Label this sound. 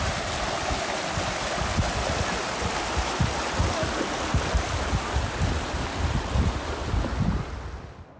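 creek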